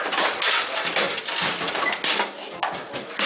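Bonzini foosball table in play: a rapid, irregular run of sharp clacks and knocks as the ball is struck by the figures, bounces off the table walls and the rods are jerked against the bumpers.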